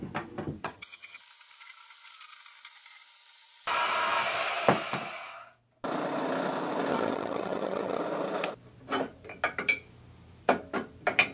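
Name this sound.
drill press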